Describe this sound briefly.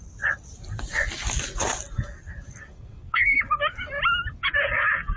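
Coyote yipping and whining.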